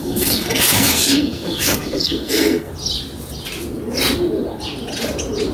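Pigeons cooing in low, wavering phrases that keep returning, with one sharp click about a second in.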